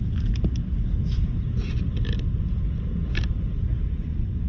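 Steady low background rumble, with a few faint short ticks and rustles scattered through it.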